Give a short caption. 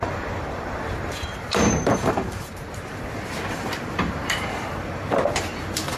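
Clanks and knocks of heavy steel winch-mount parts being handled and set down.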